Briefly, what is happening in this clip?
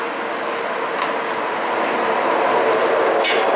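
A vehicle passing outside.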